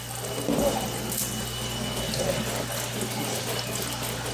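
Kitchen faucet running water over a croton's leaves into a stainless steel sink, rinsing neem oil off the foliage. There is a knock a little under half a second in and a lighter click about half a second later.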